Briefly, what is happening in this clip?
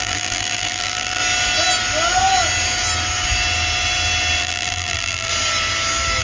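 Jeweller's rotary handpiece with a small burr running with a steady whine while cutting a textured pattern into gold chain links.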